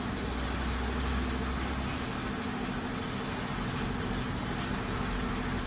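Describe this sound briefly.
Steady low engine hum over an even background noise, running on without change.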